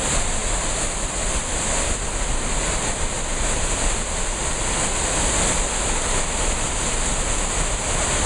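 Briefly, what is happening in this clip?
Water pouring through open dam spillway gates into churning white water below: a loud, steady rush with no let-up.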